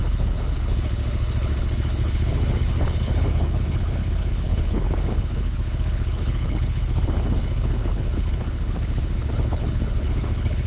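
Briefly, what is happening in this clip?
Triumph Bonneville T120's 1200 cc parallel-twin engine running steadily as the motorcycle is ridden along, a deep, even rumble heard from the bike-mounted camera.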